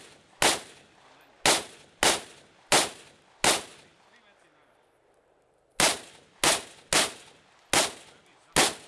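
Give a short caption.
Rifle fire: about nine shots, two of them close together.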